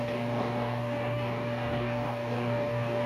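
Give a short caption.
Steady electrical mains-type hum, several tones held unchanged throughout, over a faint hiss.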